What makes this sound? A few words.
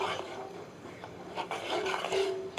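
ladle stirring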